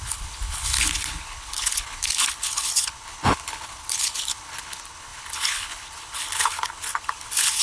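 Irregular short rustles and crunches of low forest undergrowth, bilberry shrubs and dry twigs, being brushed and stepped through, with a few sharp clicks.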